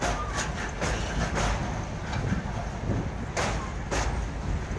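Freight train wagons rolling past at close range on a steel rail bridge: a steady low rumble with repeated, unevenly spaced clacks of the wheels over the rails.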